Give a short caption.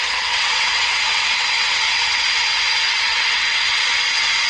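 Eurofighter Typhoon's twin Eurojet EJ200 turbofans at taxi power, a loud, steady high whine.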